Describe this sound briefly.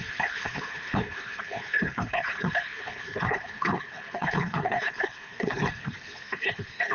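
Seasoned raw ribs being mixed by hand in an aluminium pot: wet squelching and slapping with irregular knocks against the pot.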